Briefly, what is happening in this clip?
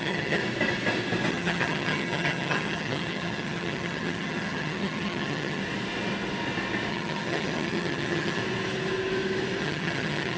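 Train of empty coal hopper cars rolling past: a steady rolling noise of steel wheels on rail, with a faint squeal now and then, heard from inside a car.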